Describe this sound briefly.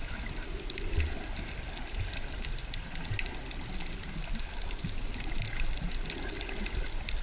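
Underwater water noise picked up by a submerged camera: a muffled, uneven low rush of moving water that surges and eases, with faint scattered clicks.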